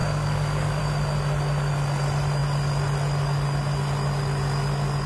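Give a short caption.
Rice combine harvester running steadily as it cuts standing rice.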